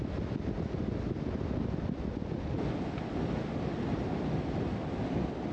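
Strong wind buffeting the microphone: a loud, unbroken rush of noise that rises and falls.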